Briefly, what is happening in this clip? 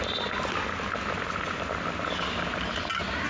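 Stainless-steel kitchen utensils clinking: a few light taps of metal on metal.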